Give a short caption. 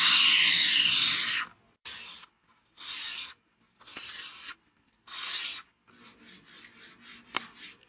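A steel straight-razor blade rubbed on wet sandpaper.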